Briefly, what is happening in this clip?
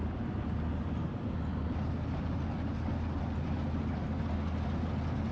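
Combine harvester running steadily in the field, a loud constant engine drone.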